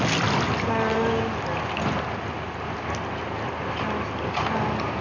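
Water sloshing and splashing around a mooring ball and the bridle lines at a catamaran's bow, with wind on the microphone. A short tone sounds about a second in, and two sharp clicks come near the end.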